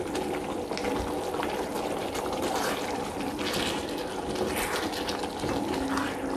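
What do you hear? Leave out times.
Thickened masala gravy simmering in a pan on a lit stove with a steady hiss, while a spoon scrapes and clicks against the pan as fried chicken pieces are stirred in.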